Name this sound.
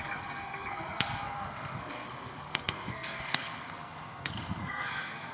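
RC plane motor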